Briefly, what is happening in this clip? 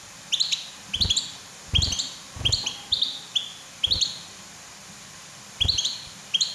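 European goldfinch chirping.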